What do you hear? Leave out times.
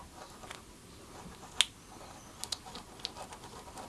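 Scattered clicks, taps and scraping of hand tools on old wood.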